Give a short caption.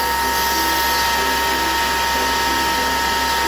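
Hot-air heat gun running steadily: its fan motor whines at one steady pitch over the rush of hot air. It is heating a key fob circuit board to melt the solder under a chip so the chip can be lifted off.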